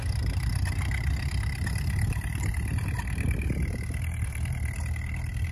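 Ford 8N tractor's four-cylinder flathead engine running steadily under way as the tractor drives across the field, with a thin steady high whine above the engine note.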